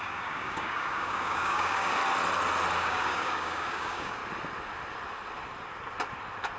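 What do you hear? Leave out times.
1980 Chevrolet Chevette with its 1.6-litre inline-four driving past.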